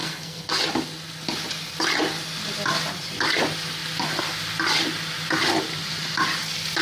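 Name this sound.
stir-frying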